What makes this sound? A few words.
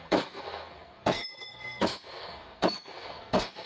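pistol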